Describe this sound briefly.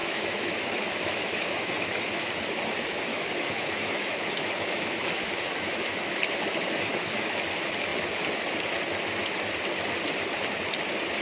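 A shallow rocky stream rushing over stones in small rapids, a steady, even water noise.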